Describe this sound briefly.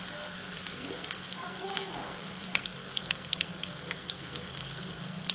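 Chicken vadas deep-frying in hot oil: a steady sizzle with scattered small crackles and pops.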